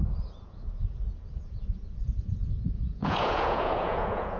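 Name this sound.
rifle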